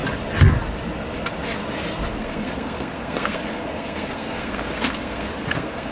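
One low thump about half a second in, then rustling of bedding and clothes with scattered light knocks, as people move about a camper van's overhead bunk and bed and handle the bedding.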